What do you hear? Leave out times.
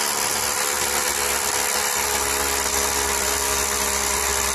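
Cordless rotary hammer drilling into a stuccoed masonry wall with a long masonry bit.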